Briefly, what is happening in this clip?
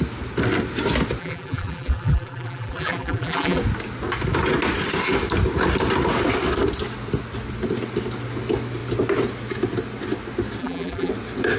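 Cardboard toy box and plastic packaging being handled.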